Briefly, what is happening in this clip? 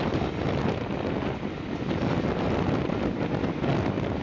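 Train of coaches hauled by a Class 37 diesel locomotive running along the line, heard from an open carriage window, with steady wind buffeting the microphone.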